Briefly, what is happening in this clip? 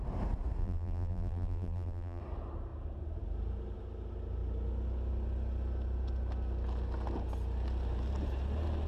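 Car driving on a country road, heard from a camera mounted on its side.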